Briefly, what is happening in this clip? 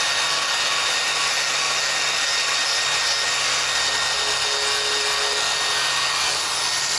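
Cordless angle grinder with a wire wheel brush scrubbing mill-scale residue off a steel plate.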